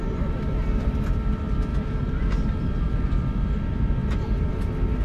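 Cabin noise of an Airbus A350 taxiing, its Rolls-Royce Trent XWB engines at taxi idle: a steady low rumble with a thin, steady whine.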